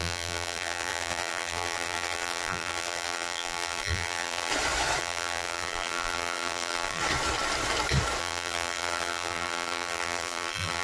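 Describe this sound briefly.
Grated tomato sizzling in hot oil and onions in a stainless saucepan, with a wooden spoon clicking against the pot.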